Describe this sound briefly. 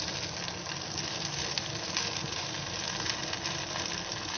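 Paneer cubes and thick tomato-cream masala sizzling steadily in a nonstick pan on the gas, roasting after the lid is taken off. A steel spoon stirs through them with a few light scrapes and clicks.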